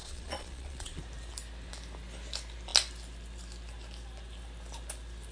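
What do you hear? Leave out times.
Close-miked eating by hand.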